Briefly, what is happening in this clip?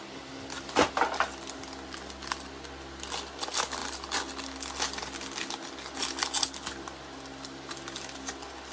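Trading cards in plastic holders and sleeves being handled on a tabletop: scattered clicks, taps and rustles of hard plastic, over a faint steady hum.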